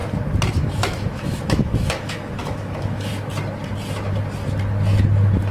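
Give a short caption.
Metal spoon clinking and scraping against glass as a spice paste is spooned from a glass bowl onto raw tuna in a glass baking dish: scattered irregular clicks and scrapes.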